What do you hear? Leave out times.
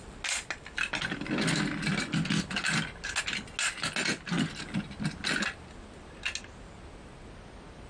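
Plastic Plarail 800 series Shinkansen toy cars being handled and coupled on a wooden floor.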